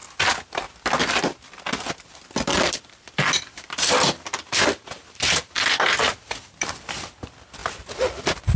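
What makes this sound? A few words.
footsteps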